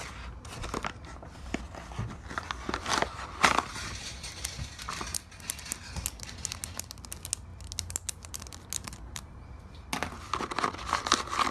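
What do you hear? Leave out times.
A paper blind bag crinkling and rustling in the hands, with scissors snipping through the paper and the paper tearing as it is opened, in many small irregular crackles.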